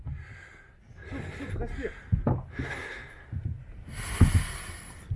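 Heavy breathing close by, with a loud breathy rush about four seconds in, over scattered low thumps.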